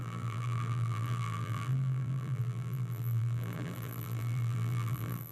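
A 2.2 kW spindle turning at 7,500 rpm drives a 6 mm four-flute TiAlN-coated carbide end mill, climb milling mild steel on a flexible DIY CNC router. The cut sounds as a steady hum with a ringing tone above it, and a domestic vacuum cleaner runs at the cutter to suck up chips.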